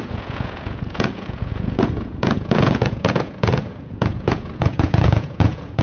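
Aerial fireworks shells bursting in a rapid, uneven string of sharp bangs, coming thicker from about two and a half seconds in.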